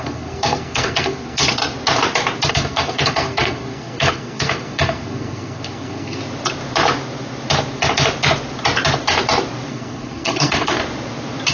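Typing on a Commodore 64 keyboard: runs of quick keystroke clicks in bursts, with short pauses between them.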